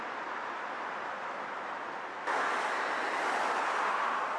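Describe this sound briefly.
Outdoor city ambience of road traffic: a steady rush of passing cars.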